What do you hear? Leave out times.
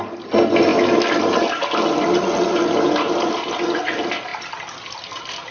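A 1992 American Standard Cadet elongated tank toilet flushing.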